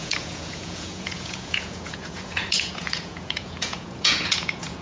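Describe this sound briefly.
Light, scattered clicks and small knocks of oily hands handling and rubbing wax taper candles, over a faint steady hum.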